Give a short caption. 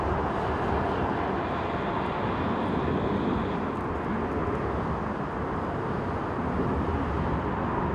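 Jet airliner engine noise mixed with gusty wind on the microphone.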